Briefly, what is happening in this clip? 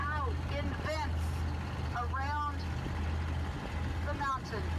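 Tour boat's engine running with a steady low hum, under a person talking throughout.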